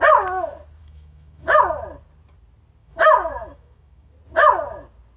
Sound effects > Animals
Sounds of my neighbour's dog on 23rd August 2025. Recorded on a Google Pixel 9a phone. I want to share them with you here.